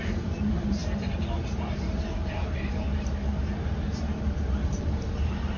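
Passenger train running, heard from inside the carriage: a steady low rumble with a faint hum above it.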